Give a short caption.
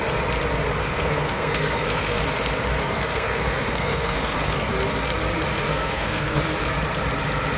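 Beef steaks searing on a hot grill: a steady sizzle with scattered small crackles and pops.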